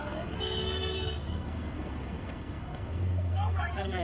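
A car horn sounds once, a short two-tone blast lasting under a second, over a steady low engine rumble. Voices call out near the end.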